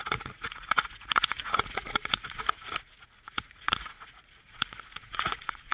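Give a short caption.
Mountain bike riding fast down a rocky trail: continuous irregular clattering and rattling as the wheels and frame jolt over loose stones.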